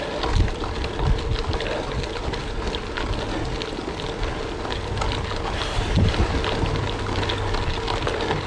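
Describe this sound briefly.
Gravel bike rolling over a gravel road: steady crunch and rattle of the tyres on loose stones, with wind on the microphone and a few sharp thumps from bumps.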